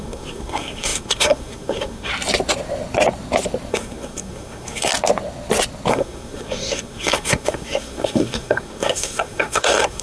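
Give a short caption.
Small craft scissors snipping through strips of foam adhesive dimensionals: a string of short crisp snips and crunches at uneven spacing.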